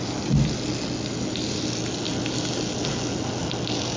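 Honey butter lemon pepper sauce sizzling in the pan around fried shrimp: a steady hiss with scattered small pops, and one short low bump about half a second in.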